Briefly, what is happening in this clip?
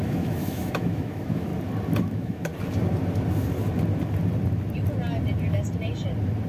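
Inside a moving car's cabin: steady low engine and tyre hum while driving on city roads, with a few light clicks.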